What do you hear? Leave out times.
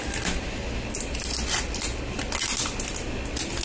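Packing tape being peeled off the lid of a container, with irregular crackles and crinkles as it pulls away.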